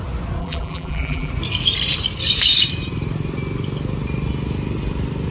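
Small metal bells worn on a costume jingling briefly, loudest about two and a half seconds in, over a steady low background rumble.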